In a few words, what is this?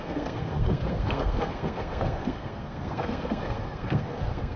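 canoe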